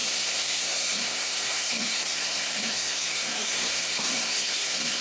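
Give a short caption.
Steady hiss of steam from a saddle-tank steam locomotive as its train of carriages moves slowly past.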